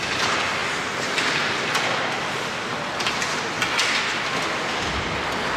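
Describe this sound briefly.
Ice hockey play heard from the stands of an indoor rink: a steady hiss of the arena and skates on the ice.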